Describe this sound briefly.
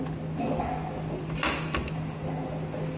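Glass ice-cream bowls and a plate clinking and knocking as fried cutlet lollipops on sticks are set into them.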